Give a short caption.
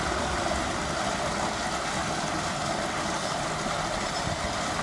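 Keihan Ishiyama Sakamoto Line electric train running away down the track.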